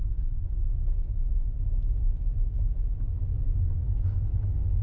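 Motorhome's engine and road noise heard from inside the cab while it drives slowly: a steady low rumble.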